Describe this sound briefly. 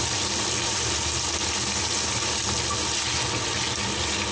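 Pork in red curry paste frying in a nonstick wok with a steady sizzle, stirred now and then with a wooden spatula.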